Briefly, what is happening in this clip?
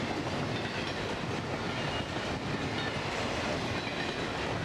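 Double-stack intermodal train's well cars rolling past close by: a steady, loud rumble of steel wheels on the rails that keeps up without a break.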